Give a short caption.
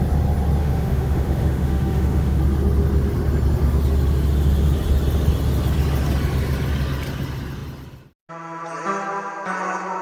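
Idling engine of a small cutaway minibus heard up close, a steady low drone as someone walks around the bus during a pre-trip check.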